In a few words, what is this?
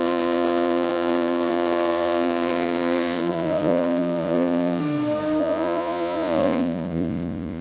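motorcycle engine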